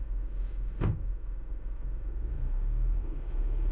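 Suzuki S-Presso's small three-cylinder petrol engine and road rumble heard inside the cabin, a steady low drone as a learner driver lets the clutch out and the car rolls off. A single brief knock about a second in.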